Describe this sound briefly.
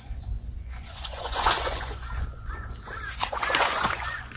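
A hooked largemouth bass splashing at the water's surface as it is reeled in to the bank, with crows cawing several times in the background.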